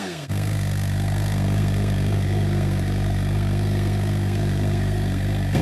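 Suzuki GSX-R 600 inline-four engine through an M4 GP slip-on exhaust: a quick throttle blip dies away at the start, then the engine runs at a steady speed for about five seconds, and sharp revving blips start again just before the end.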